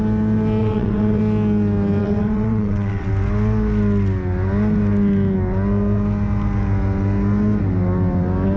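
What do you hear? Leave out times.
Snowmobile engine, heard close from the rider's seat, revving up and down again and again as the sled ploughs through deep powder snow.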